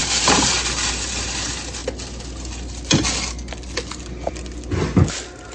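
Thin plastic bag rustling and crinkling as vegetables in it are handled and lifted out of a refrigerator, with a few light knocks of things being moved on the shelf, about half a second in, about three seconds in and about five seconds in.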